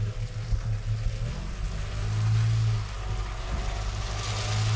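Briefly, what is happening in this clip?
Pickup truck engine approaching on a gravel track, a low hum that grows louder as it comes closer.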